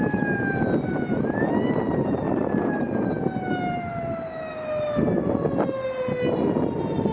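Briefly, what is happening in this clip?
Siren wailing.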